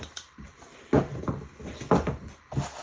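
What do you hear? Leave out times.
Aerosol spray-paint cans and other objects being picked up, knocked and set down on a work table, a run of irregular clacks, with short hissing bursts of spray paint in between.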